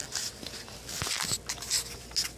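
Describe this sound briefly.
Scattered clicks, knocks and short rustles of small objects being handled and moved about.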